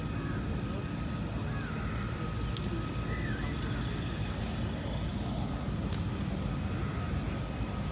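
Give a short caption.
Outdoor ambience: a steady low rumble with a faint steady high hum, faint distant voices, and a few sharp clicks.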